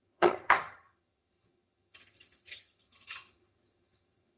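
An egg knocked twice against a hard edge, two sharp cracks about a quarter second apart, then the shell crackling as it is pulled apart.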